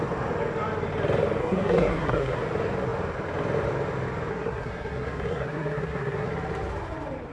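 Honda CB350's air-cooled single-cylinder engine idling with a steady, heavy beat, with a small blip of throttle about a second in. The engine sound drops away near the end.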